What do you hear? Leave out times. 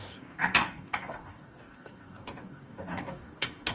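Steel hammer striking a steel drift held in a Club Car golf-cart A-frame's bushing eye, driving out the worn bushing. A couple of single knocks come first.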